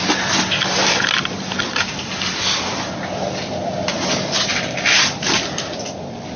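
Scattered soft clicks and rustles of a small ice-fishing rod, reel and line being handled at the hole, a few sharper ticks near the start and again about four and a half seconds in.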